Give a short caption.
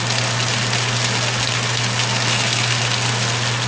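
Onion rings deep-frying in a skillet of hot oil.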